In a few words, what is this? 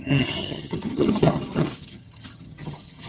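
tissue paper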